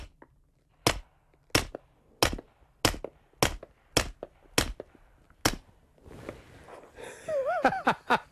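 Nine shots from a Faxon Hellfire FX-19 9mm pistol, fired at an uneven pace about two-thirds of a second to a second apart, emptying the magazine. A man's brief voice and a few lighter clicks follow near the end.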